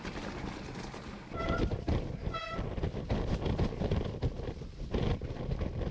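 Mountain bike riding down a wet, muddy trail: a steady rush of tyre, trail and wind-on-the-microphone noise, rougher and heavier after about a second and a half. Two brief high squeals come about one and a half and two seconds in.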